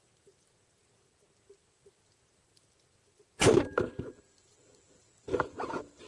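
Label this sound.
speargun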